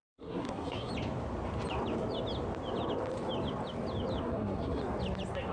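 Young chicks peeping: a run of short, high cheeps, several a second, each sliding in pitch, over a steady low background rumble.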